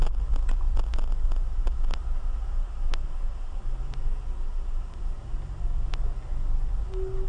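Low road and engine rumble inside a moving car, with scattered light clicks and knocks. A car horn gives a short toot about three quarters of the way in, then a long, steady blast near the end.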